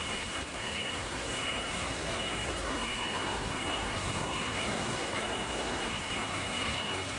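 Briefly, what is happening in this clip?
Roller-chain assembly machinery running on a factory floor: a steady, dense metallic clatter with no let-up. A faint high whistle-like tone comes and goes above it.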